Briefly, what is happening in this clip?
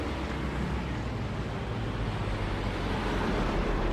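Boeing 777 airliner's twin jet engines: a steady loud roar as it comes in to land, touches down and rolls out along the runway.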